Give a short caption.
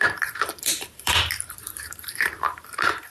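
Close-up mouth sounds of a person biting and chewing a soft, glossy jelly-like food.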